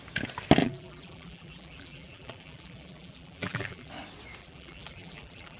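Two short clusters of knocks against a metal bowl about three seconds apart, the first the louder with a brief ring, over faint bird chirps in the background.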